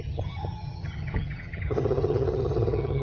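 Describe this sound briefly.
Several songbirds singing in wet bog woodland.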